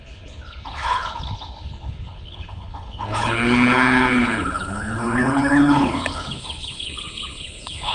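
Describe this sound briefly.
Cows mooing in several long, rising-and-falling calls, with chickens clucking between them.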